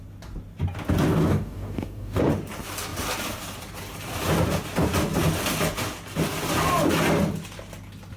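Fridge-freezer being rummaged in: a sharp knock about two and a half seconds in as a door or drawer is pulled, then rustling and scraping of packets being moved inside.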